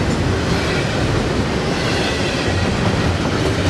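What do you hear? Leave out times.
Double-stack container well cars of a CSX freight train rolling past close by: a steady rumble of steel wheels on the rails with a repeating clatter.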